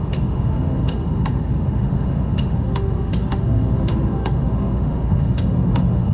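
BMW F80 M3's twin-turbo inline-six and tyres at highway cruising speed, heard from inside the cabin: a steady low rumble of engine and road noise. Light, sharp clicks or ticks come through it irregularly, about two a second.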